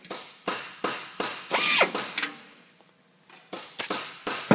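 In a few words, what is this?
rivet gun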